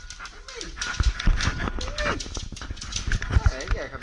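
A dog whining in a few short calls that rise and fall in pitch, over frequent clicks and knocks.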